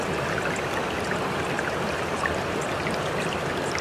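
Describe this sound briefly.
Steady rain: an even, unbroken hiss with many small drop ticks scattered through it.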